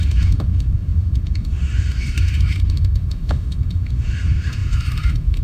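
Spinning reel being cranked in three short spells, each a fine clicking whir, over a steady low rumble.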